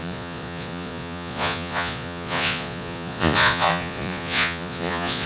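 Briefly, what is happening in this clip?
Wooden spoon stirring a simmering goat stew with coconut milk in a frying pan: a faint steady bubbling throughout.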